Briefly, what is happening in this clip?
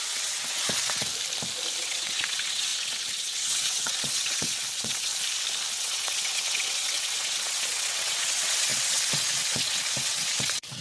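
Rohu fish pieces frying in hot mustard oil in an aluminium kadai, a loud, steady sizzle.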